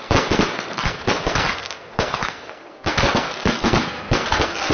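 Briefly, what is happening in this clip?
Professional fireworks display at close range: large aerial shells launching and bursting in quick succession.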